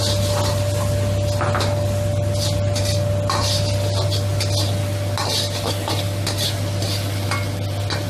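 Steel ladle scraping and clanking against a wok as capsicum and onion are stir-fried, over a steady sizzle of hot oil and a constant low hum. The sharpest clanks come in a cluster about three to six seconds in.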